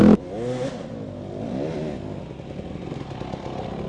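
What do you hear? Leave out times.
Yamaha dirt bike engine running loud and close.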